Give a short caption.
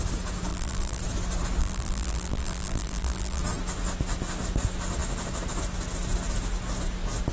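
Pencil lead scratching on drawing paper in quick, repeated shading strokes, with a few brief pauses.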